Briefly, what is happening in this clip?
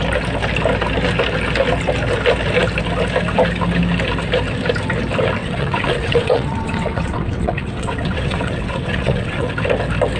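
Leach-tank circulation running: liquid pumped back through a return pipe and splashing steadily into a tub of solution, with scattered small clicks and rustles.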